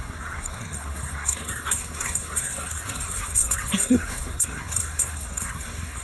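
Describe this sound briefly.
German shepherd whining and crying in high, wavering calls, over and over: the dog wants back the ball another dog has taken.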